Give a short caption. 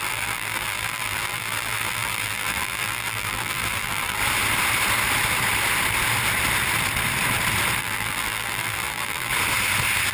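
Freefall wind rushing over a skydiver's camera microphone: a loud, steady roar of air.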